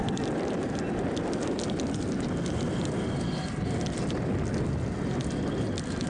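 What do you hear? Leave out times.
Toyota rock crawler's engine revving hard under load as its big tyres spin through loose dirt and gravel, with a scatter of sharp clicks from thrown stones.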